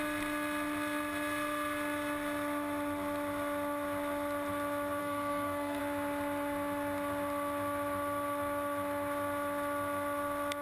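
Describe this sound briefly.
Electric motor and propeller of a HobbyKing Bixler RC glider heard from a camera on board in flight, a loud, steady whine held at one pitch at cruise throttle.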